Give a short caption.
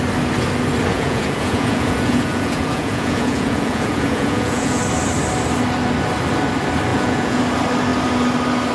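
Passenger coaches of a steam-hauled train rolling past on the rails: a steady rumble of wheels on track.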